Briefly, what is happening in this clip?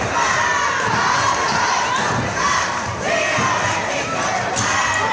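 Gym crowd at a basketball game, spectators shouting and cheering over the ball being dribbled on the hardwood court.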